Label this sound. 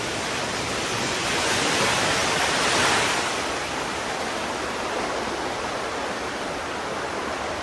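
sea waves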